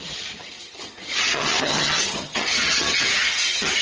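Broom sweeping shards of broken ceramic plates across a wooden floor, the pieces scraping and clinking together as they are pushed toward a dustpan, louder from about one and a half seconds in.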